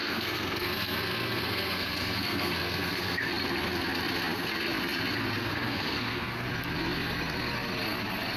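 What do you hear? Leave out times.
Forklift engine running steadily as it drives.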